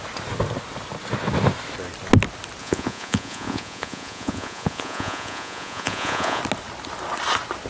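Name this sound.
footsteps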